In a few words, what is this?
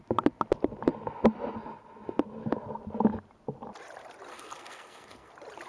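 canoe paddle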